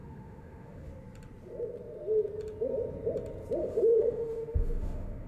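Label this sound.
owl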